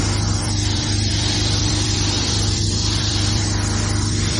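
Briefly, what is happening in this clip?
Carpet-cleaning machine running with a steady, even hum, and the hiss of cleaning solution spraying from a wand onto a carpet stain, swelling and easing as the wand is worked over the spot.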